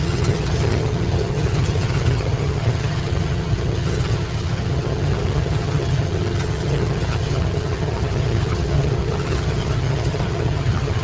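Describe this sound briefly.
Water-powered grist mill running: a steady low rumble from the turning millstones grinding grain.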